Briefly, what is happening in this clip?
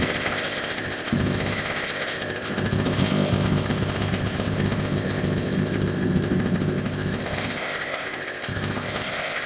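A miniature single-cylinder gasoline model engine with twin flywheels running steadily and belt-driving a small generator.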